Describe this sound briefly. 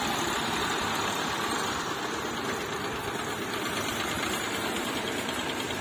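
Tractor diesel engine running, turning steadily.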